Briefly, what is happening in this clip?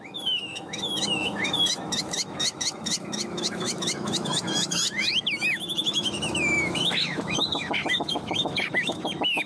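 Chinese hwamei singing a long, unbroken run of loud whistled phrases that glide up and down in pitch.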